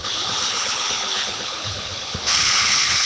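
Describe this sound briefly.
Electric angle grinder with a cutting disc slicing through a steel exhaust pipe.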